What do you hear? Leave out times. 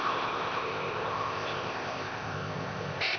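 Heavy diesel dump truck engine running close by.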